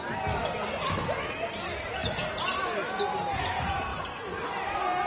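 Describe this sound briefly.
Basketball bouncing on a hardwood gym floor amid crowd chatter and shouts in a large gym.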